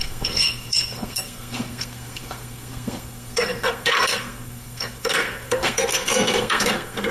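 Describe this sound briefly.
Ratchet wrench tightening the mounting bolts of Power-Pole shallow-water anchor brackets on a boat's transom.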